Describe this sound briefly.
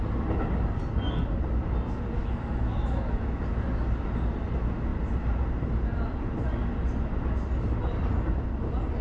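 Inside a Sotetsu commuter train running at about 70 km/h: a steady low rumble of wheels on rails, with scattered sharp clicks.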